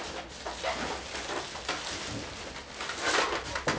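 Polystyrene foam packaging case rubbing and squeaking as its moulded halves are pulled apart, in several uneven scrapes.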